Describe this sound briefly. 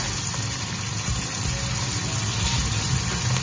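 Tuna and diced onion sizzling steadily in hot oil in a stainless steel frying pan, with a steady low hum underneath.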